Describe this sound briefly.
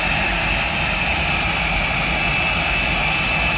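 Motorlet M701C-500 centrifugal-flow turbojet running steadily, a high turbine whine over a broad jet roar.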